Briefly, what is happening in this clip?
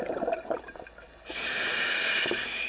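A scuba diver breathing through an open-circuit regulator underwater, about five breaths: each inhalation is a short hiss, and each exhalation is a longer rumble of bubbles, with scattered sharp clicks and crackles.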